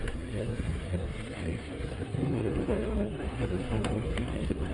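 Wind buffeting the microphone of a camera riding on a mountain bike downhill, a loud, gusty low rumble with no tones in it, and a couple of faint knocks from the bike over the trail.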